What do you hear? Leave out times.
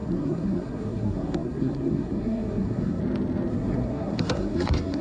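Steady low rumble of a BNSF intermodal freight train.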